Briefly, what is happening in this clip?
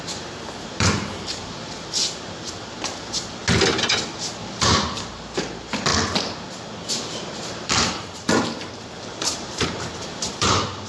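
A basketball bouncing on the concrete court: about ten sharp thumps at irregular intervals, each with a short ringing tail.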